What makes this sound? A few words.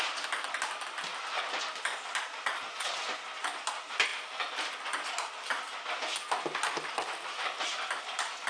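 table tennis ball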